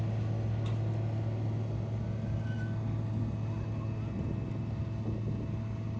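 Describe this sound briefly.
CSX maintenance-of-way train, gondolas and a crane car, rolling slowly past.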